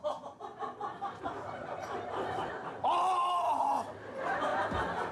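Studio audience laughing, with one drawn-out voice held for about a second, about two and a half seconds in.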